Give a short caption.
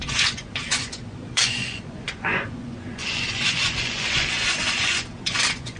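Retractable toy web-shooter being worked by gloved hands: rasping and rubbing as its line is pulled and reeled, broken by several sharp clicks.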